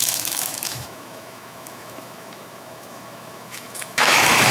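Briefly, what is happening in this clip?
Flaky, crisp croissant crust crackling and rustling as hands tear the pastry apart, in two spells.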